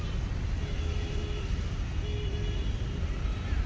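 Steady low rumble of road traffic, with two faint brief tones about a second in and again about halfway through.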